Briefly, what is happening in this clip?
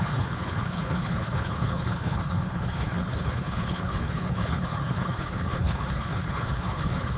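Automated airport people mover running along its guideway, heard from inside the car: a steady low rumble of the running gear with an even hiss above it.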